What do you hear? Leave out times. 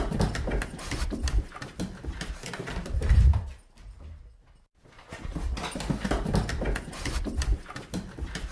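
Golden Retriever running down wooden stairs: a fast patter of paw strikes that ends in a heavier thump at the bottom.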